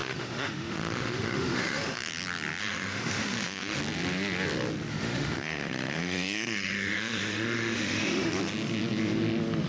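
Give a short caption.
Several motocross dirt bikes riding hard on a track. Their engine notes overlap and keep rising and falling as the riders open the throttle, shift and back off.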